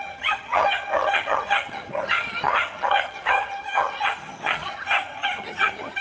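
Dog barking over and over while running an agility course, about three short, high barks a second.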